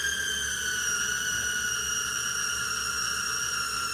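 Electric food processor switched on and running with a steady high whine, puréeing cooked white beans, oil and tahini into a dip.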